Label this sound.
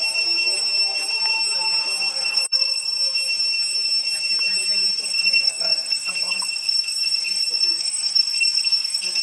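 insects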